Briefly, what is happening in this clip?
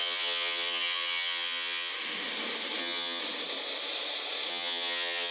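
Turkey vulture hissing.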